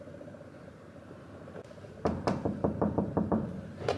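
A quick run of about eight sharp knocks, a little over a second long, over a steady low hum.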